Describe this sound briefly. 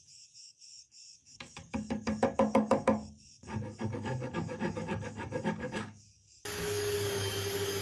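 Rapid back-and-forth strokes of a thin flush-cut hand saw trimming glued wooden dowels flush with a pine box side. The sawing comes in three spells.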